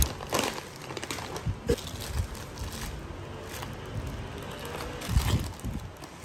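Paper pastry bag rustling and crinkling as it is handled, with scattered light clicks and a soft thump about five seconds in as a brownie is slid out onto a ceramic plate.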